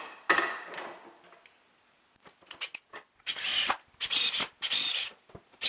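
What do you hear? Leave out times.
Corded electric drill driving screws for a stair rail bracket.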